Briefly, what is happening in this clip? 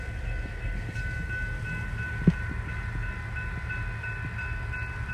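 Railroad grade-crossing warning bell ringing steadily as the passing locomotives fade away.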